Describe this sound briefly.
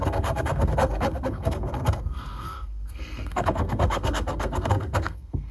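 A coin scraping the scratch-off coating from a paper lottery scratchcard in quick back-and-forth strokes.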